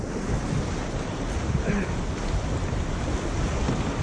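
Rushing whitewater of a river rapid churning around a kayak, a steady loud wash, with wind buffeting the microphone.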